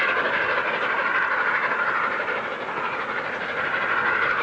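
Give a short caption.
Steam locomotive working hard with a train, heard from a distance as a steady rushing of exhaust and running noise with some hiss.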